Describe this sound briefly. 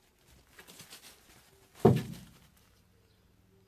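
Crunching footsteps on gravel and dry leaves in two short spells.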